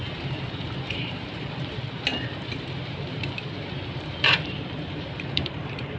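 A spatula clinking and scraping against a wok a few times as cooked fried noodles are stirred and scooped out, the loudest clink about four seconds in. Under it runs a low steady hum.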